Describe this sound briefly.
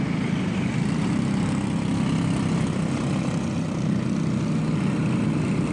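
A pack of micro stock racing karts running together on an asphalt track, their small engines making a steady drone.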